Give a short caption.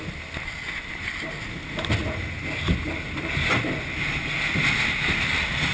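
Glider rolling down a runway on tow: a low rumble and rattle from the wheel and airframe with a few sharp knocks, and a rush of air that grows louder as it picks up speed.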